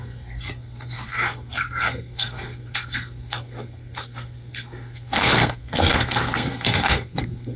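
Rustling and light clicks of a phone being handled, with three louder rustles about five to seven seconds in.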